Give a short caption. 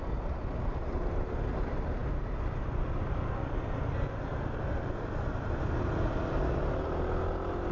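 Riding noise from a Yamaha NMAX 155 scooter moving through city traffic at about 30 to 40 km/h: a loud, unsteady rush of wind over the microphone, with the scooter's single-cylinder engine and passing vehicles underneath.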